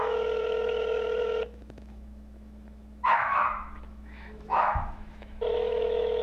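Phone ringback tone over speakerphone, an outgoing call ringing at the other end: a steady two-second ring, a four-second gap, then the next ring starting near the end. A dog barks twice in the gap between rings.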